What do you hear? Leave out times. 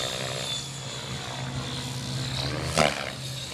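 Electric 3D RC helicopter flying aerobatics: a high motor and rotor whine with rotor chop, its pitch and loudness rising and falling as it swoops and changes direction.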